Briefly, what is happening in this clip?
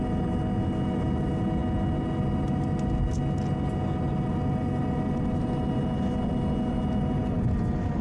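Cabin noise of a Boeing 737-800 taxiing after landing: a steady rumble under the whine of its CFM56 engines at taxi thrust.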